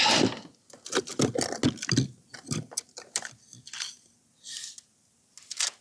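Close-up handling noise: a short rustle, then a run of small irregular clicks and rattles that thin out toward the end, as fishing tackle is handled near the microphone.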